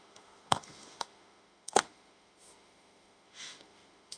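A few sharp computer mouse clicks, spread out, with two close together near the end, and a soft breath between them.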